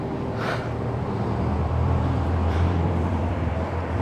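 Low rumble of motor traffic, swelling and easing, with a couple of brief faint hisses.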